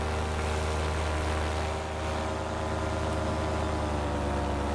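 Paramotor engine and propeller running steadily under power, its pitch easing slightly near the end.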